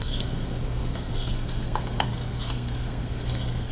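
Computer mouse clicks and scroll-wheel ticks, a few short scattered clicks over a steady low hum.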